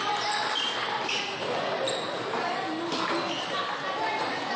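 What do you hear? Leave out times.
Table tennis ball being struck and bouncing on the table, heard as scattered sharp clicks, with people talking in the hall.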